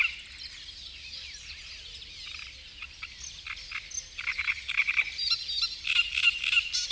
Gmina Tykocin, Poland - great reed warbler and marsh frogs soundscape ...
Kiermusy ... great reed warbler singing ... frog chorus ... sort of ... open lavalier mics either side of a furry table tennis bat used as a baffle ... warm misty morning ... raging thunderstorm the previous evening ...